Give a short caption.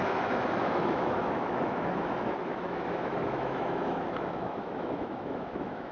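Road traffic noise.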